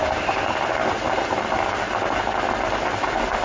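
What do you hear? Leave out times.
Pot of noodle soup with sausages, shrimp and egg boiling hard on a gas burner.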